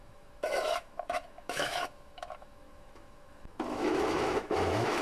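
A few knocks and clatters of a mixer-grinder jar being handled, then the electric mixer grinder starts about four seconds in and runs, grinding boiled dried brahmi leaves into a paste. It stops for an instant just after it starts.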